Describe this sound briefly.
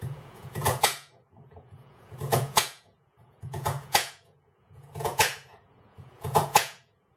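Kitchen knife chopping celery on a glass chopping board.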